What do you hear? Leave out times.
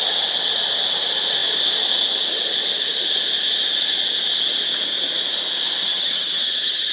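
Steady, high-pitched drone of an insect chorus in the trees, unbroken throughout.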